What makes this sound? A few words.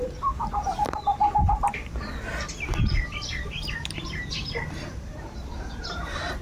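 rooster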